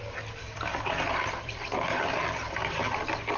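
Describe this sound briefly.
A wooden spoon stirring lemon juice in a plastic bowl as granulated sugar is poured in, the liquid swishing unevenly.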